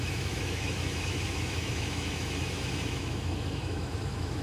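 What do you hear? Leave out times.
An engine running steadily at idle.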